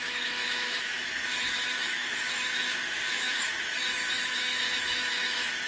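Rotary handpiece spinning a sanding disc against a metal ring: a steady motor whine with the hiss of the disc grinding the metal.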